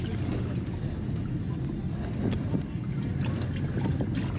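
Water splashing and trickling in a bass boat's livewell as a bass is lifted out by hand, over a steady low rumble.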